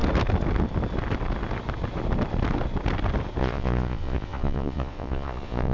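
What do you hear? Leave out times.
Wind buffeting a handlebar-mounted pocket camcorder's microphone on a moving BMW K1200R Sport motorcycle, loud and continuous with frequent gusts, over the bike's inline-four engine running at road speed.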